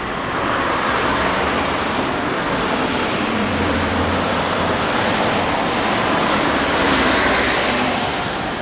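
Road traffic: vehicles passing on the road, building to a peak about seven seconds in and easing off near the end.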